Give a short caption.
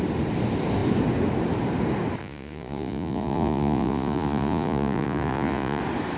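Sea surf breaking and washing up a sandy beach, swelling and easing with each wave, with a few sudden breaks where the recording cuts.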